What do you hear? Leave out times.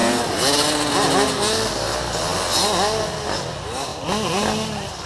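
Dirt bike engines revving hard and dropping back again and again.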